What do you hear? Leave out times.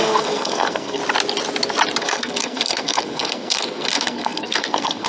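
Wooden vise screw of an antique Hammacher Schlemmer workbench being turned by hand, the wooden threads clicking and knocking in their wooden nut as the vise jaw is wound out.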